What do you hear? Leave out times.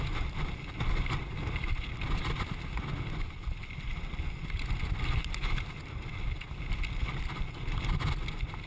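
Downhill mountain bike descending a rough dirt track at speed: wind buffeting the microphone in a steady rumble, with frequent rattles and knocks from the bike jolting over bumps.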